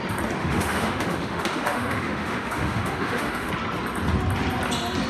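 Table tennis balls clicking off paddles and the table: several sharp, irregularly spaced knocks of play.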